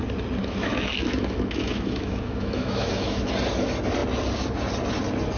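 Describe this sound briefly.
A sponge pad scrubbing the inside of a toilet bowl in irregular rubbing and scraping strokes.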